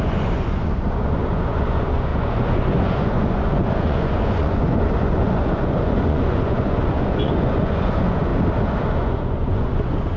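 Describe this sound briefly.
Steady wind rush and road noise from a moving vehicle riding along, with a few faint short high chirps.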